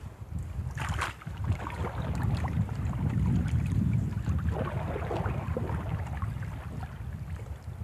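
Small waves lapping and splashing against the shoreline rocks, with wind noise on the microphone.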